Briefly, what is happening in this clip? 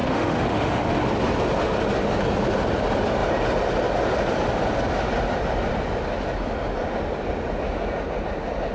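Freight train's covered hopper cars and tank cars rolling past on the rails, the wheels clattering steadily.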